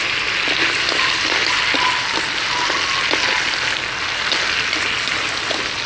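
Field crabs sizzling steadily in a hot wok as tamarind sauce is poured in, with scattered sharp clicks of chopsticks tapping the wok as they are stirred.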